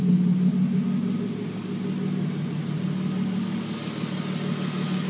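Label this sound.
car engine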